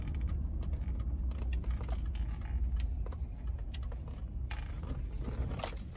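Vehicle running, heard from inside the cabin: a steady low engine and road rumble with scattered light clicks and rattles.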